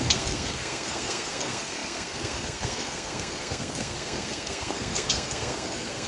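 Steady rain falling: an even hiss with a few sharp drop ticks now and then.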